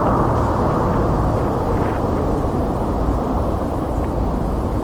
Berlin Wall of Sound, Wall Parts Cement Factory 080909
Teltow, Germany